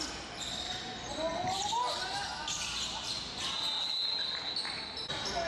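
Basketball dribbled on a hardwood gym floor during live play, with short squeaks of sneakers on the court and voices echoing in a large gym.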